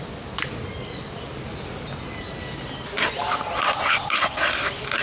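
Raw duck pieces being cut on a boti blade: a quiet stretch with one click, then a quick irregular run of sharp crunches and cracks in the second half as the blade goes through skin and bone.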